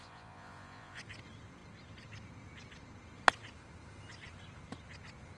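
A golf club strikes a range ball in a single sharp click a little over halfway through, the loudest sound here. Short bird chirps are heard on and off in the background.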